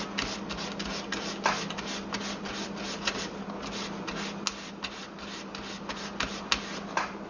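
Folded fine 1000-grit sandpaper rubbed quickly back and forth over a thin insulated antenna wire held on cardboard: a run of short scratchy strokes, several a second, stopping shortly before the end. The fine grit is making little headway through the wire's coating.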